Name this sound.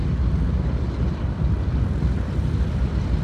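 aircraft engine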